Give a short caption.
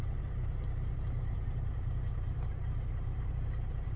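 Semi-truck's diesel engine idling, a steady low drone heard from inside the cab.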